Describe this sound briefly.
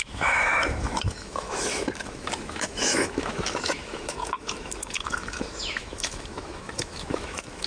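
Close-up eating sounds: a man biting and chewing on pieces of bone-in braised rooster, with many short clicks of the mouth and a few longer noisy stretches.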